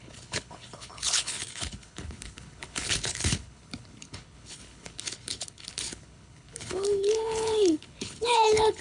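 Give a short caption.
Plastic and foil packaging of Pokémon card booster packs being torn and crinkled by hand, with scattered sharp crackles and a few short tearing bursts. The packs resist tearing open by hand.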